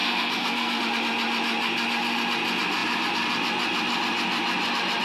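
Electric countertop jug blender running steadily, its motor holding one even hum while it whips cream in the jar.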